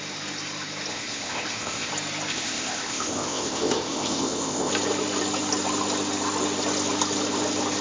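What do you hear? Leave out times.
Water pouring and trickling into a marine aquarium sump, over the steady low hum of the running return pump.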